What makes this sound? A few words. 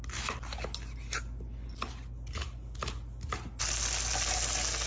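knife chopping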